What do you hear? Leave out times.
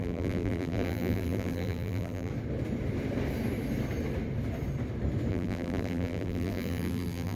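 R188 subway train running past a station platform.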